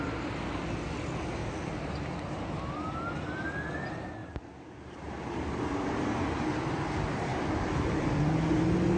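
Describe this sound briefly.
Street traffic: steady road noise of passing cars.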